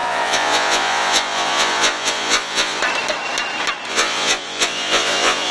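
Badminton arena crowd cheering after a point, with loud sharp rhythmic clapping of about three claps a second running over the cheer.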